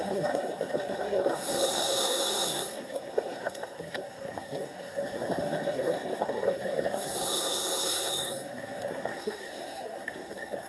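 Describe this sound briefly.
Underwater sound of a scuba diver breathing through a regulator.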